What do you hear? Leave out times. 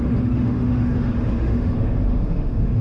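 Bobcat E42 mini excavator's diesel engine running steadily, heard from inside the cab, while the boom and bucket are worked.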